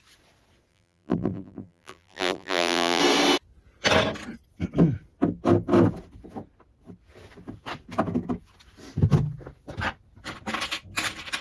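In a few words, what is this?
drill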